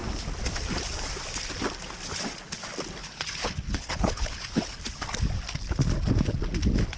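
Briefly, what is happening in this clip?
Running footsteps splashing through shallow floodwater.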